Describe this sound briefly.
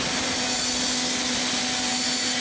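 CNC vertical machining center milling hardened mold steel with an end mill: the spindle runs with a steady tone over an airy hiss from the oil-mist cutting fluid.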